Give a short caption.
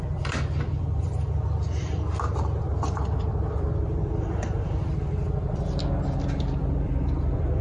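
Radiator cap twisted off and a plastic funnel fitted into the radiator filler neck: a few scattered sharp clicks and knocks, over a steady low hum.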